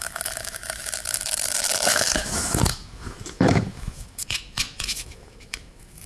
Opening a Glass of NUTELLA
Opening a new glass of "Nutella", the (in Germany very popular) hazelnut-based sweet spread by the Italian company Ferrero creates a unique sound, that EVERY German child knows!
The unlocking sound, when turning the cap, pushing through the aluminium foil that spans over the glass ... hmmm